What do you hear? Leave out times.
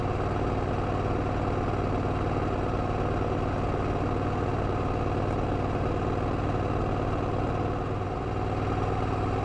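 Honda Rebel 1100 DCT's parallel-twin engine running at steady revs.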